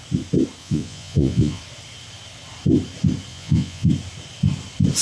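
A dry-erase marker knocking against a whiteboard while writing: about a dozen soft, low taps at an irregular pace.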